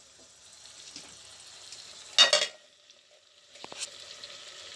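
Vegetables cooking in broth in a frying pan, stirred with a ladle, with a few small clicks. About halfway through comes a loud clatter as the aluminium lid goes onto the pan, covering the pinakbet to simmer until soft.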